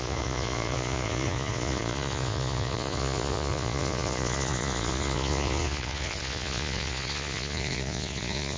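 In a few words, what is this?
drag car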